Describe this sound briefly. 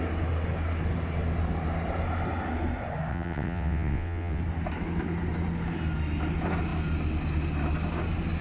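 Kubota KX161-3SZ mini excavator's diesel engine running steadily under hydraulic load as the machine slews and works its boom, arm and bucket. The engine note dips briefly a few times as the load changes.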